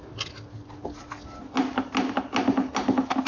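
Hand pump clicking quickly and evenly, about four to five clicks a second, as gear oil is pumped into a transfer case fill hole. The clicking starts about one and a half seconds in, over a steady low hum.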